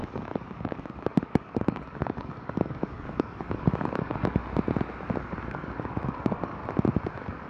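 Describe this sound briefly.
Torrential rain.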